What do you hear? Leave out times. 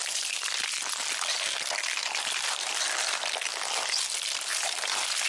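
Dense, continuous crackling and crinkling, presented as the sound of an ant swarm chewing.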